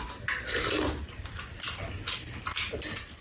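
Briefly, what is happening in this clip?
Metal spoons clinking against ceramic bowls as people eat soup and rice, a scattered run of short clicks, with slurping and chewing between them.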